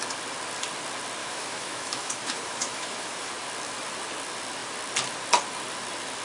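A handful of light, sharp clicks from computer keys and a pen stylus tapping a tablet display as keyboard shortcuts are entered, a few in quick succession about one and a half seconds in and the loudest near the end, over faint room hiss.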